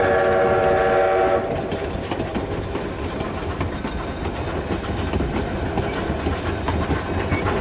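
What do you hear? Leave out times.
Narrow-gauge freight train hauled by 2-8-2 steam locomotive No. 481, rolling with a steady rumble and clatter of wheels on the rails.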